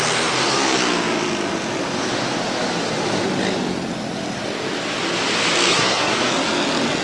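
Pack of flat-track racing motorcycles running flat out around the dirt oval: loud, continuous engine noise that swells as bikes go by, once near the start and again about five and a half seconds in.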